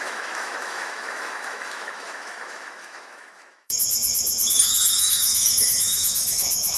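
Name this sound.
applause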